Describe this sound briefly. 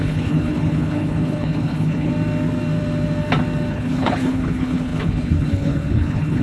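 JCB backhoe loader's diesel engine running hard while the digger arm works wet clay.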